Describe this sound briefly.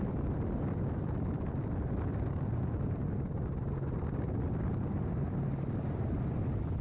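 Helicopter in flight, heard from inside the cabin: loud, steady rotor and engine drone.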